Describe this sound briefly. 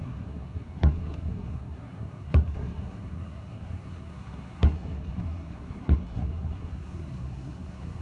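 Aerial firework shells bursting: about twenty sharp, distant bangs at irregular intervals, some in quick pairs, over a steady low rumble.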